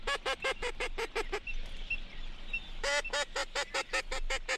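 Hand-blown duck call worked at teal in flight: two fast runs of short, evenly spaced quacks, about eight a second. The first run lasts about a second and a half, the second starts about three seconds in, and a few faint high peeps come in the gap between.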